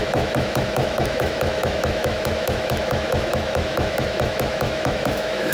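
Wax crayon tapped against paper on a desk in a quick, even series of small ticks, about five a second, dotting on sparkles; the tapping stops near the end.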